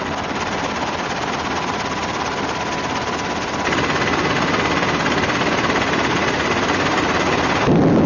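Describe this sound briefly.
Steady rushing helicopter engine and rotor noise, its tone and level changing abruptly several times.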